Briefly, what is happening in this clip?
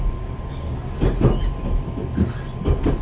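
Running sound inside a JR Central 383 series electric multiple unit's motor car with Toshiba GTO inverter drive.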